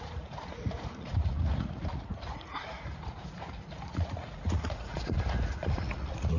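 Hoofbeats of several horses cantering over sandy ground and grass. They come as irregular dull thumps, loudest about a second in and again near the end.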